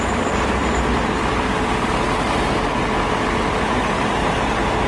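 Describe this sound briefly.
Road traffic and vehicle engines running steadily, including the engine of a truck-mounted crane.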